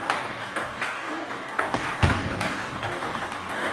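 Table tennis rally: the ball clicks sharply off paddles and table top at an irregular pace, with a heavier thump just past two seconds.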